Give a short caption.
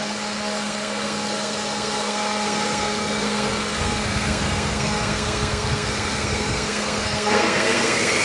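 Hobby CNC router's spindle motor running steadily as the bit carves a relief into a wooden block, with cutting noise over the motor's steady hum.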